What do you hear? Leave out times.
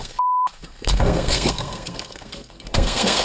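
Sledgehammer blows smashing a police car's laminated windscreen, heard from inside the car.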